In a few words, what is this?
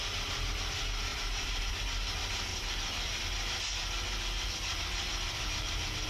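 spirit box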